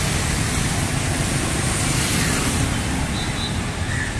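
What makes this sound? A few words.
traffic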